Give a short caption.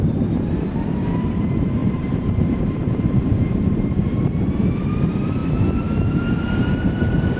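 Twin jet engines of a Boeing 757 airliner spooling up on the runway for departure.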